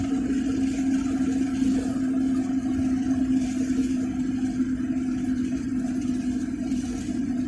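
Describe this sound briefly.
A car driving along.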